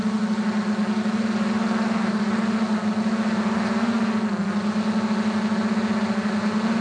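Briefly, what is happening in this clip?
DJI Mavic 2 quadcopter's motors and propellers in flight, a loud steady hum holding one pitch with many overtones, heard from right on top of the drone's body.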